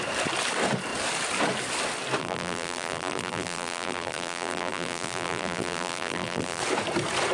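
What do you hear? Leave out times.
Wind buffeting the microphone in irregular gusts over the splash and lap of choppy lake water against a small wooden skiff's hull.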